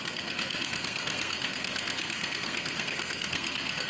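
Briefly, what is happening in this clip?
Tractor engine running steadily under load as it pulls a weight sled, with a fast, even firing beat.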